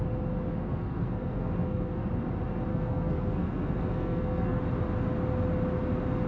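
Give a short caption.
Jet airliner cabin noise: a loud, steady rumble with a steady mid-pitched whine running through it.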